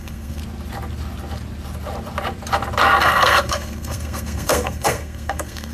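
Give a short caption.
Small clicks and a brief rustle of parts being handled as a throttle wheel is fitted back onto a jet ski carburetor.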